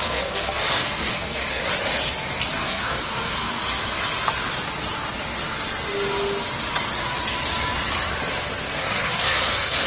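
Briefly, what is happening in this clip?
Handheld salon shower sprayer running water over hair into a shampoo basin.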